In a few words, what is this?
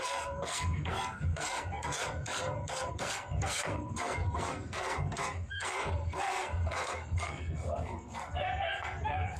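grill scraping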